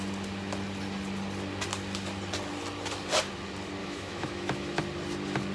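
Paintbrush dabbing acrylic paint onto canvas: a few soft, scattered taps, the clearest about three seconds in, over a steady low hum.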